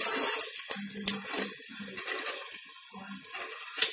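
Chopped bottle gourd tipped into hot oil and fried onions in a pressure cooker: a soft sizzle, with a few sharp clicks of the pieces and the spatula against the pot.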